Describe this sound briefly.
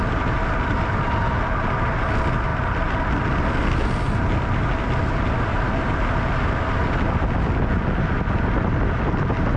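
Wind noise buffeting the microphone of a camera on a road bike ridden at racing speed, around 25 mph.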